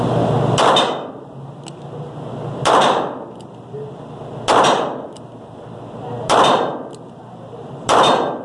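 A .38 calibre snub-nosed revolver fired five times in slow, even succession, about one shot every two seconds. Each shot rings on with a short echo off the indoor range. A steady rushing noise at the very start stops at the first shot.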